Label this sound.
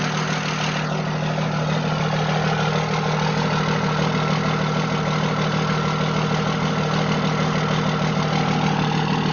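diesel engine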